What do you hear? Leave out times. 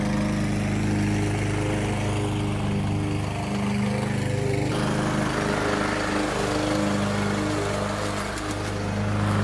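Craftsman push mower's engine running steadily close by, with slight changes in its note as it is pushed around the yard.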